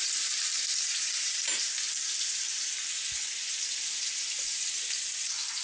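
Ground beef and diced onions sizzling in a hot cast iron skillet: a steady high hiss with fine crackles. A single short click comes about one and a half seconds in.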